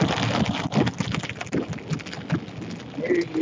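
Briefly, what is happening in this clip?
Rain hitting a moving car's windshield and body, mixed with road and wind noise.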